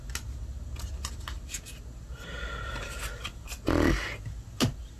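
Trading cards being flipped through and squared into a stack by hand: soft sliding and light clicks of card on card, with one louder scuff about four seconds in and a sharp click shortly after.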